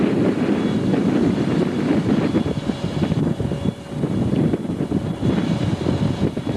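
Low, gusty rumble of wind buffeting the microphone, uneven from moment to moment.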